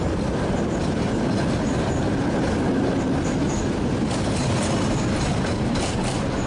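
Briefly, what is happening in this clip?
Tatra tram running along its track.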